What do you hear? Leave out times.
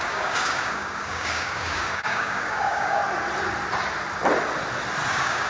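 Ice hockey game sound: skates scraping on the ice and players shouting over a steady arena din.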